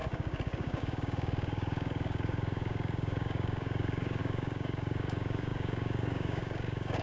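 Bajaj Pulsar 135 motorcycle's single-cylinder four-stroke engine running while riding, with wind and road noise. A little under a second in, the engine note changes from a pulsing beat to a steadier, fuller drone.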